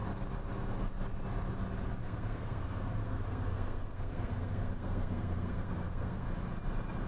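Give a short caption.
Detroit Diesel 12.7-litre inline-six engine of a Volvo 610 semi tractor running under way, heard inside the cab as a loud, steady drone.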